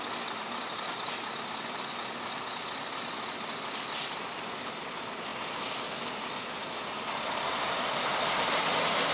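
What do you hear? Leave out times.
A Scania V8 heavy truck's engine is running while the truck manoeuvres and drives slowly past.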